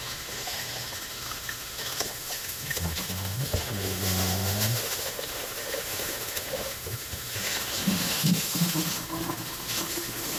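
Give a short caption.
Kitchen tap running into a stainless steel sink while a gutted round scad (galunggong) is rinsed under the stream, with a few sharp knocks.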